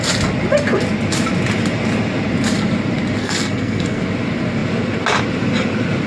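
Steady background hum with a few short clicks and rustles from handling a plate of cut spring rolls on a paper towel, the loudest click about four and a half seconds in.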